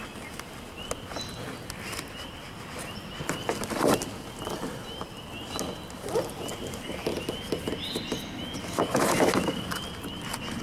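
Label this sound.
plastic film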